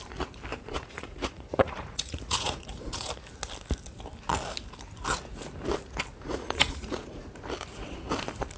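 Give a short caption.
Close-miked chewing of food eaten by hand, with frequent sharp, irregular crunches and mouth clicks.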